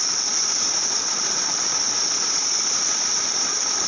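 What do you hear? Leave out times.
Bandsaw running and cutting through a thick wooden beam, with a steady high-pitched whine over the noise of the blade in the wood.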